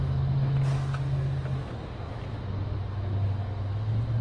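Vehicle engine idling with a steady low hum that drops slightly in pitch about two seconds in and rises again near the end. A brief faint rustle comes about a second in.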